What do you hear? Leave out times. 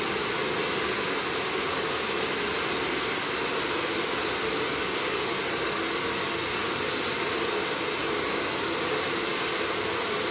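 Steady rushing noise of moving air from a running blower, holding an even level throughout with no pauses.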